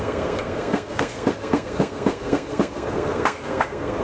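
Steady rushing drone inside an AC-130J gunship cabin. From about a second in, a quick, uneven run of about a dozen sharp metallic clacks sounds over it, roughly four a second.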